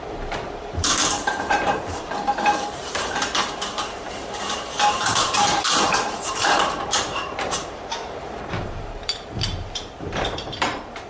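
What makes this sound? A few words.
machinery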